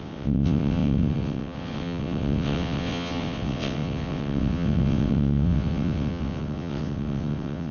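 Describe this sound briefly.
Heavy downpour with rolling thunder.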